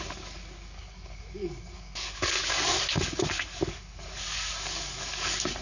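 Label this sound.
sleeping bag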